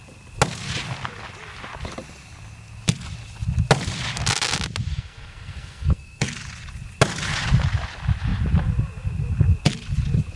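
Joker Zvon-Perezvon 0.7-inch Roman candle firing: about six sharp pops spaced a second or more apart, each followed by the hiss of a burning star. There is a longer crackling hiss about three and a half to four and a half seconds in.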